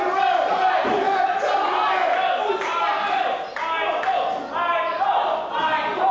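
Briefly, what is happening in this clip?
Wrestlers' bodies hitting the wrestling ring's canvas, several sharp thuds spread through, over continual indistinct shouting voices.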